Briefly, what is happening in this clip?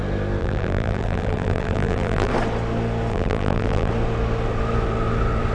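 Boom PYT Revolution 50cc scooter engine and belt drive under way.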